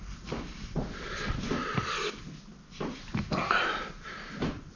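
Scattered knocks, bumps and rustles of a person moving about close to the microphone and handling things in a small room, the sharpest knock right at the start.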